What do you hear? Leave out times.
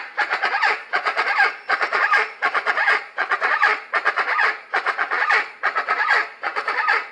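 Chachalaca (guacharaca) calling.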